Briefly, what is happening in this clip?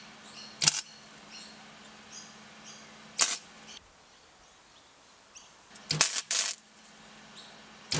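MIG welder tack-welding a thin sheet-steel baffle plate for a homemade lawn-mower muffler.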